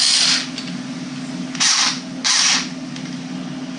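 Three brief rustling noises of hand handling, with the screwdriver and its case being moved about, over a faint steady hum.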